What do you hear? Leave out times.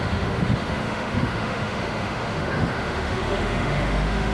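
Caterpillar 3126 inline-six diesel engine running steadily to drive the hydraulics of an Altec digger derrick, with a whine that rises and falls in pitch as the boom is swung and raised. The sound drops out briefly a few times.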